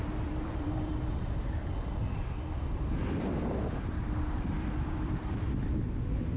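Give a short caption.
City street traffic heard from a moving ride, with a constant low wind rumble on the microphone.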